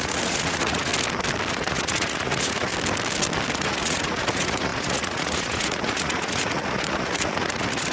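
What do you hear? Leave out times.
Steady rushing wind noise on the microphone mixed with road traffic.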